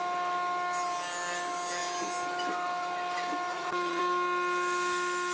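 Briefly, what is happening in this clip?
Woodworking jointer running with a steady hum, its cutter head planing the faces of a glued-up segmented wooden cylinder fed across the table.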